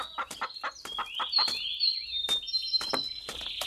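Chickens clucking, with birds chirping in short, high calls from about a second in.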